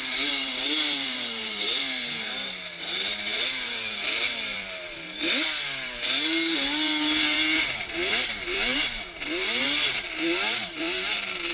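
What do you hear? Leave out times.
Sport ATV engine revving hard, its pitch climbing and dropping again and again as the rider works the throttle.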